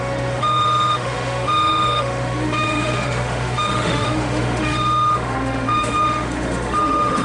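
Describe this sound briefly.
John Deere 317G compact track loader running.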